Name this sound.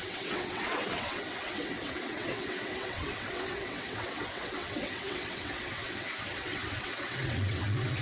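water spray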